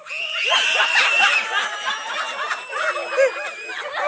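Several people laughing together, their laughs overlapping. A high, thin steady tone runs over the laughter for about four seconds.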